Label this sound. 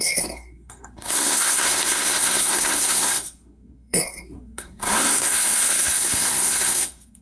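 power drill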